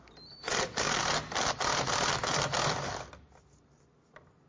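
Cordless power ratchet with a 15 mm socket spinning a master cylinder mounting nut loose from the brake booster, run in several short trigger pulls lasting about two and a half seconds and stopping a little after three seconds in.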